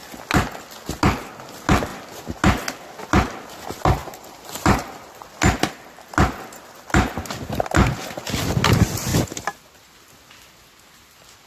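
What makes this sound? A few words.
knocks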